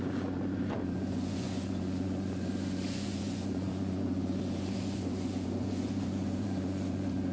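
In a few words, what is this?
boat engine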